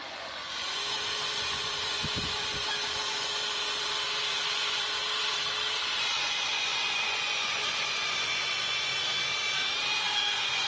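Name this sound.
angle grinder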